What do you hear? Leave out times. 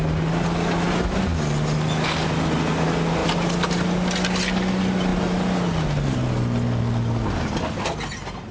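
Chevrolet S-10 pickup's engine heard from inside the cab on a rough dirt trail.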